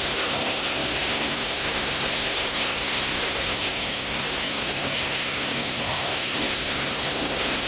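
Water pouring in sheets off the station roof and splashing onto a flooded railway platform: a loud, steady hiss. The roof drainage is overflowing in the downpour.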